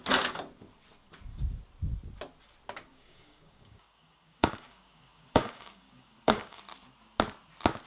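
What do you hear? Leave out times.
Foley footsteps.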